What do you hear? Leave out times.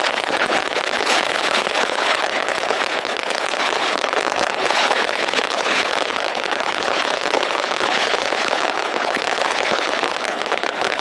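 Firecrackers and fireworks going off in a dense, continuous crackle of rapid bangs.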